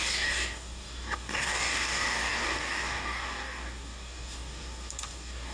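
Breathing close to the microphone: a short breath, then a longer, fading one about a second and a half later. A couple of faint clicks come near the end.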